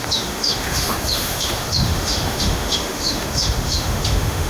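A songbird singing a long run of repeated, down-slurred high notes, about three a second, that stops shortly before the end. A low wind rumble lies underneath.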